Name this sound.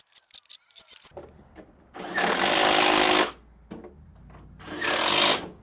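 impact wrench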